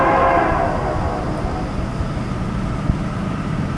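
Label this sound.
freight train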